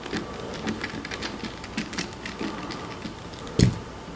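Screwdriver backing out the rear tang screw of a Remington Model 8 rifle: faint, irregular small clicks and scrapes of metal on metal, with one duller knock near the end.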